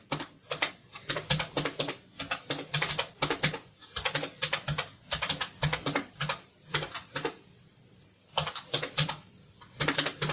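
Keys clicking on a computer keyboard as hex digits of machine code are typed in, several presses a second, with a pause of about a second past the middle.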